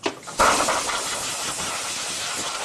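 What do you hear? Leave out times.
Bench belt sander running with the edge of a clear plastic aircraft wingtip navigation-light lens held against the belt.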